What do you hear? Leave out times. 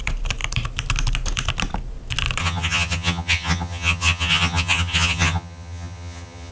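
Typing on a custom 60% mechanical keyboard: lubed and filmed Durock T1 tactile switches with Durock stabilizers, on an aluminium plate in an aluminium Tofu60 case dampened with shelf liner, under KPRepublic keycaps.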